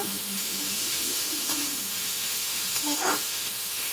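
Onion-tomato masala with spices sizzling in a kadhai as a metal spatula stirs it, scraping and knocking against the pan. Two louder clanks come just after the start and about three seconds in.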